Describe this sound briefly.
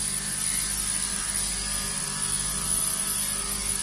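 Andis electric dog clipper with a #4FC blade running with a steady buzz as it is pushed through a Pomeranian's coat.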